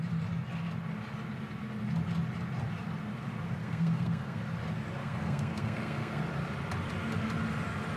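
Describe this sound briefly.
HO-scale model passenger train running past on the layout's track: the rumble of wheels on the rails and the locomotive's electric motor whirr.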